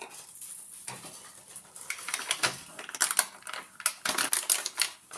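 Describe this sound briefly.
Thin clear plastic packaging film crinkling and crackling as it is handled and peeled back from a blister tray of toys, with small plastic clicks.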